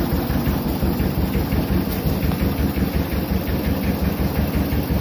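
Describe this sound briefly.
Vintage John Deere two-cylinder tractor engine running steadily with a rapid, even pulsing beat.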